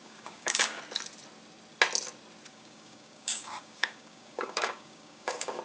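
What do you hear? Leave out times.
Hard plastic casing of a DJI Phantom 4 drone battery being pried and cut open with hand tools: scattered sharp clicks, taps and scrapes of metal tools on plastic.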